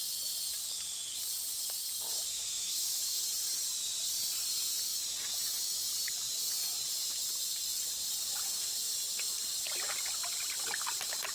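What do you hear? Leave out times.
Insects calling steadily in a high band over a trickling stream.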